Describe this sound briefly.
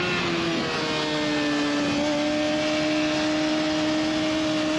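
Motorcycle engine running under way over a steady rushing noise.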